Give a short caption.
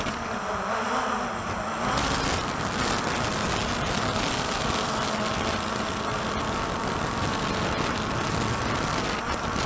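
Walkera TALI H500 hexacopter's electric rotors buzzing and pulsing, their pitch wavering up and down as the drone fights strong wind to hold its position.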